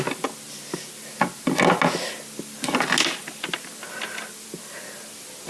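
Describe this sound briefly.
Scattered light knocks, clicks and rustling, as small plastic toy figures are handled and moved about.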